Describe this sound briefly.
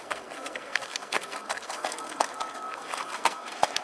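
A horse's hooves clip-clopping on paved ground as it is led in hand, walking and jogging away and back.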